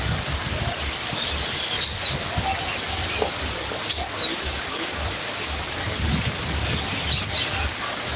Captação Realizada Fazenda experimental de agroecologia da UFRB, momento pandêmico da COVID-19 sem atividades presenciais.
30 October, 11:11